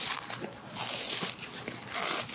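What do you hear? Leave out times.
Close-up bites into a crispy breaded, deep-fried pork cutlet (donkatsu) rolled with gondre greens.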